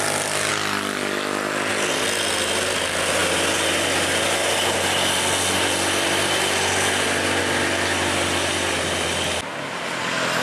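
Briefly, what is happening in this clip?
Road traffic on a steep climb: motorcycles passing.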